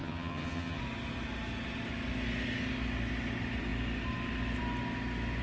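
Ice cream truck running with its engine idling: a steady low rumble and hum.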